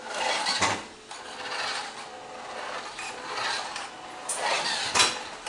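WPL D12 RC truck driving in short bursts, its brushed motor and gear transmission whirring up and down several times, with two sharp clicks. The motor's PWM buzz is damped by capacitors and an inductor fitted at the motor, so the buzz is lower than the transmission noise.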